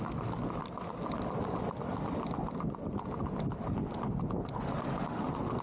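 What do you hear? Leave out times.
A ridden horse's hooves striking asphalt in a quick, even clip-clop.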